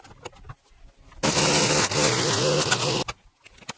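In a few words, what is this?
string trimmer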